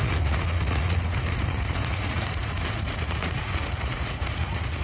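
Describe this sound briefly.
A heart-shaped sparkler burning with a steady fizzing crackle of sparks, over a low rumble that swells and fades.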